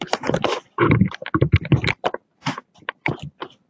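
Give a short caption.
Hands handling a cardboard trading-card box: irregular crinkles, taps and crunches.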